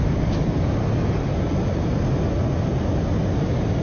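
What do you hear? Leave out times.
Steady, loud rush of river water flowing fast below a dam, an even noise with no breaks and a heavy low rumble.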